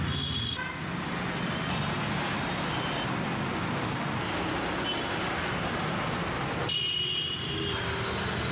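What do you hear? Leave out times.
City street traffic: motorcycles and cars passing with their engines running, and short horn toots now and then. The sound shifts abruptly several times.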